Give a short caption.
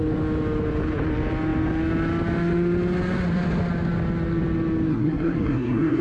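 Aprilia RS 125's single-cylinder two-stroke engine heard onboard at racing speed, its pitch climbing through the gears and dropping at each shift and on braking for bends. Wind rushes over the microphone.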